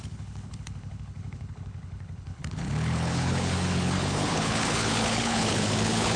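CFMoto X8 H.O. quad bike's V-twin engine running low, then revving up about two seconds in and held at high revs as the wheels churn through deep mud. It eases off near the end.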